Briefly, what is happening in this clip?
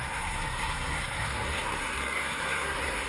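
Sport bike engine running at speed on a racetrack, its pitch rising and falling several times with throttle and gear changes, under heavy wind rumble on the bike-mounted camera's microphone.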